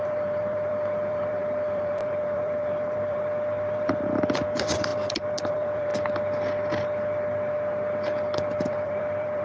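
Steady hiss with a constant tone running under it. A cluster of clicks and rustles comes about three and a half seconds in, and a few lighter ticks come later, typical of a camera microphone being handled.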